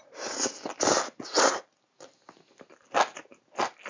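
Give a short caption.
A person chewing crunchy stir-fried seaweed stems with seasoned laver.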